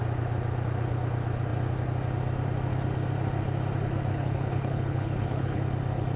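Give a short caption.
Honda Rebel 500's parallel-twin engine running at a steady cruise while the motorcycle rides along, heard from the rider's position with no change in pitch or level.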